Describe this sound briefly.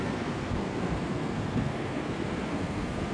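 Ocean surf breaking on the shore, a steady rush of waves.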